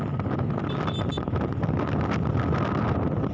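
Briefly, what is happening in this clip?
Wind rushing over the microphone on a moving motorbike, with the steady running of scooter engines underneath.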